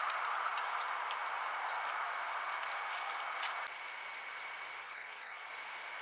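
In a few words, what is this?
cricket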